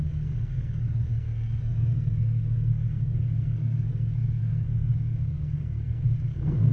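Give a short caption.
Military vehicle's engine running at low speed, heard from inside the cab.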